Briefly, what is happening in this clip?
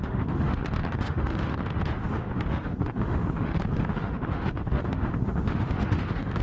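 Wind buffeting the microphone over the rush of choppy sea water, heard from a small boat under way.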